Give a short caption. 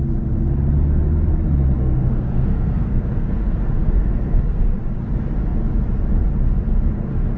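A car driving, with a steady, loud low rumble of road and wind noise.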